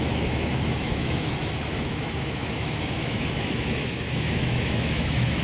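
Water spraying from a hose onto an air-handling unit's finned evaporator coil, a steady hiss and splash, over a low steady machinery hum.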